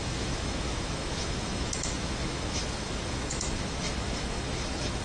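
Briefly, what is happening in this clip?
Computer mouse button clicking over faint room hiss.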